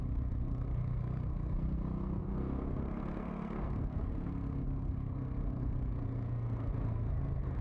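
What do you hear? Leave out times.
KTM 690 SMC R's single-cylinder engine running through a Leovince SBK aftermarket exhaust while riding, its revs rising and falling several times.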